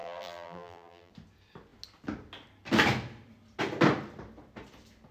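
A few light clicks and knocks, with two louder thuds about three and four seconds in.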